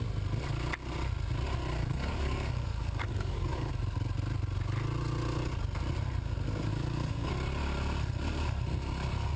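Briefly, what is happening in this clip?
Dirt bike engine running under varying throttle while riding a trail.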